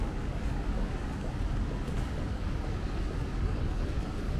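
City street ambience in the rain: a steady low rumble of traffic under an even wet hiss, with no single event standing out.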